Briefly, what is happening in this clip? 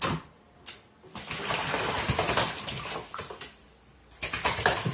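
A crow bathing in a plastic basin of water, beating its wings in the water to splash.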